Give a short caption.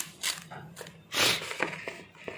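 Water spinach (kolmi shak) stems being chopped with a blade.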